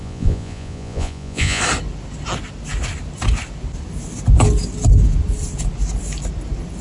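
Spatula scraping and stirring flour into crumbly cookie dough in a glass bowl, a run of faint scratchy strokes. About four and a half seconds in come a couple of dull thumps as the dough is pressed together into a ball by hand.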